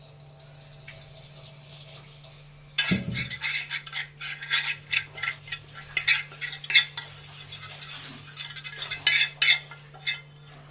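A spoon scraping and clinking against a pan in quick, irregular strokes, starting about three seconds in.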